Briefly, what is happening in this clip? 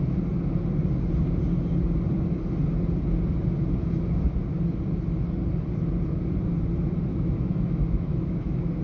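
Airliner cabin noise while taxiing: the Airbus A320-232's IAE V2500 turbofans running at taxi power, heard through the fuselage as a steady low drone.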